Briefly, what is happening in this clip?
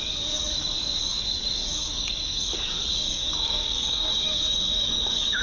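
Steady high-pitched chorus of forest insects.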